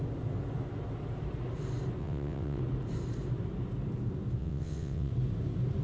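Automatic car wash running, heard from inside the car's cabin: a steady low rumble of water spray and machinery on the car, with a few faint brief hisses.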